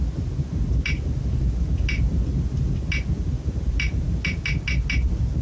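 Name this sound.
computer mouse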